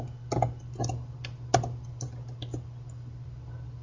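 Computer keyboard typing: about a dozen faint, quick key clicks that stop a little under three seconds in.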